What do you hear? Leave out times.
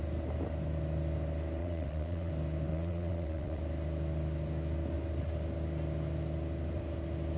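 Boat engine running steadily, heard from on board.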